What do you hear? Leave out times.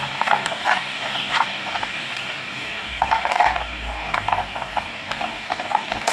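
Clockwork toy car being taken apart with a small screwdriver: irregular clicks, taps and light clatter of the plastic body, metal parts and screws being handled and set down.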